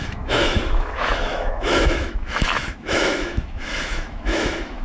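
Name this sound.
breathing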